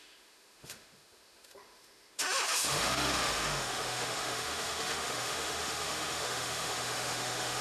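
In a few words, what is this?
car engine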